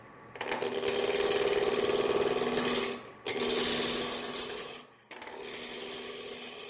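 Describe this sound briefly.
Spindle roughing gouge cutting a spinning walnut block on a wood lathe, rounding the square blank into a cylinder.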